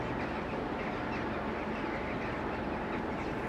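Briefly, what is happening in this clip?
Steady low rumble and drone of a large container ship passing on the river.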